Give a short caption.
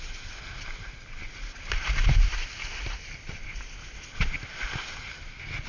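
Skis hissing and scraping through soft spring snow on a ski run, with several heavy low thumps.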